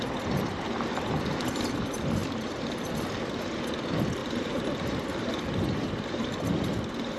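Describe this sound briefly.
Rush-hour city street traffic heard from a moving bicycle: cars and other vehicles running past in a steady wash of noise, with an irregular low rumble and buffeting underneath.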